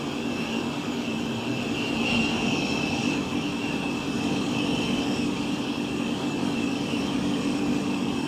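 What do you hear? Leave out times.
Washing-machine electric motor running steadily: an even low hum with a higher whine over it.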